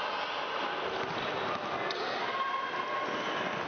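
Basketball game sounds in a large gym: the ball bouncing on the wooden court and players and spectators calling out, all echoing in the hall.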